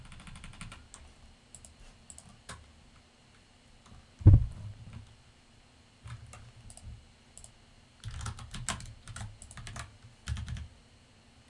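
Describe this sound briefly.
Computer keyboard typing in short bursts of keystrokes.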